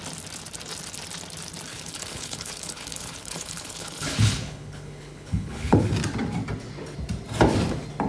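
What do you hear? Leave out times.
Kitchen knife chopping a courgette on a plastic cutting board.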